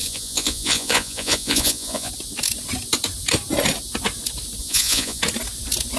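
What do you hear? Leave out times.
Irregular metallic clicks and clinks of a long-handled socket wrench and lug nuts on a motorhome's aluminium rear wheel.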